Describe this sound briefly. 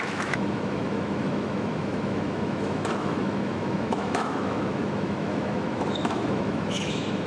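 Squash rally: the ball cracking off rackets and the court walls in sharp, irregularly spaced hits, over a steady loud hiss of hall and recording noise.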